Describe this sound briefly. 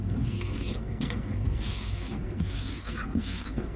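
Hands rubbing and smoothing a sheet of paper laid over an inked baking tray, pressing it down to pick up the print.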